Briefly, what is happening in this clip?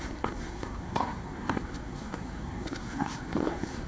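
Tennis ball being hit against a practice wall.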